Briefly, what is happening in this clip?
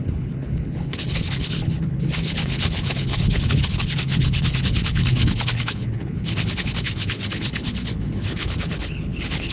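A hand blade scraping along a peeled wooden walking stick in quick, repeated strokes to smooth the wood, with brief pauses between runs.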